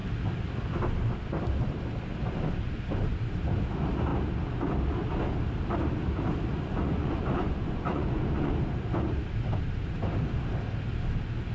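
Ride noise inside a JR West Haruka limited express Green car running along the line: a steady low rumble with irregular clacks from the wheels on the track.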